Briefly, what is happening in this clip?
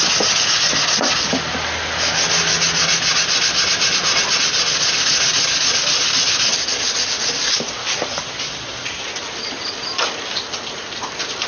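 Sanding.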